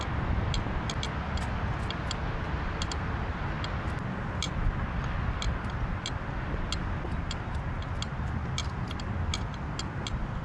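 Steady low wind rumble buffeting the microphone, with scattered sharp small clicks a few times a second.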